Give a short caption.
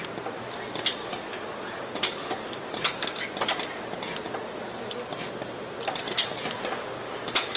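Semi-automatic O-ring assembly machine with a pneumatic gripper running.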